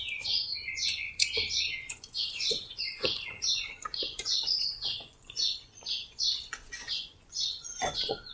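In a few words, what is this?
bird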